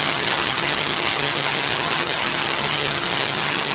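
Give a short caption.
Small waterfall and rocky stream cascading over stones: a steady, unbroken rush of water.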